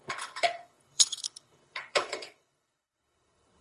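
A few short metallic clinks and scrapes of metal being handled on a steel welding table, four in quick succession over about two and a half seconds, one with a brief ring.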